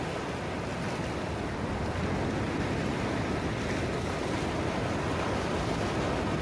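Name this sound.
surf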